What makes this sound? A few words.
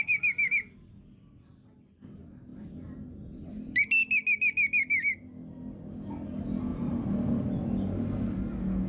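thrush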